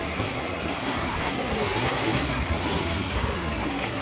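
Wind buffeting the microphone, a steady low rumble, over the wash of sea surf.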